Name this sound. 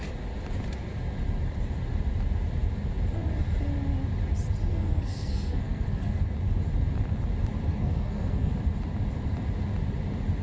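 car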